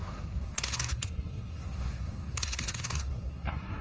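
Single-lens reflex camera shutter firing in quick motor-drive bursts, each a fraction of a second of rapid clicks: once about a second in and again near three seconds, with a shorter burst just after. A low steady rumble lies underneath.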